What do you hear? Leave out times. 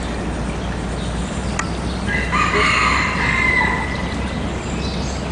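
Outdoor background noise with scattered bird chirps.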